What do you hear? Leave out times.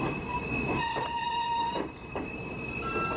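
An R160A New York City subway train pulling into a station and braking to a stop: a steady rumble of wheels on rail, with a high, steady wheel squeal and clicking over the track joints.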